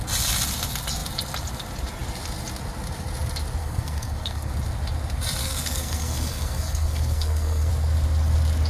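Fire crackling and sizzling in a 55-gallon-drum barbecue smoker, with scattered sharp pops over a steady hiss. A low rumble underneath grows louder over the second half.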